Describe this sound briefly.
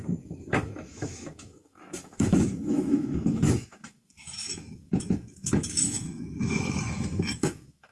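Metal parts of a Record 74 vise knocking and clinking as they are handled and set down: a series of sharp knocks with short rattles between them.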